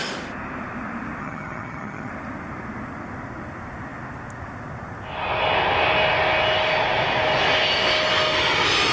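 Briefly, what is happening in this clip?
Jet airliners landing.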